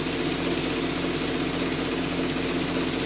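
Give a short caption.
Air compressor running steadily to supply a drywall texture hopper gun, with a steady hiss of air.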